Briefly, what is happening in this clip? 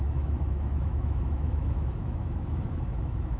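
Steady low rumble of road and engine noise inside a car cruising at freeway speed.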